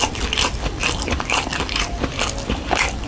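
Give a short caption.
Close-miked eating of rice with dal and curry by hand: steady chewing with many small mouth clicks and a few louder crunches.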